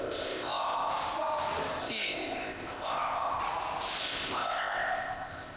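Indistinct men's voices talking in a large, echoing hall.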